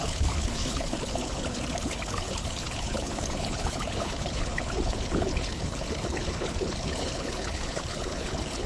Praha-Dolní Počernice, Česká republika - sparrows, iceskaters
Flock of birds feeding in trees near the lake in Dolní Počernice, (first I thougt Bohemian Waxwings, but they were sparrows), little stream and several lonely ice skaters. Last day of the frost period.
Prague-Praha-Dolní Počernice, Czech Republic, 17 January 2013, 15:24